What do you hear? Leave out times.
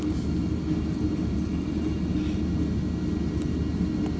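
Airbus A330-300 heard from inside the cabin while taxiing: a steady low engine rumble.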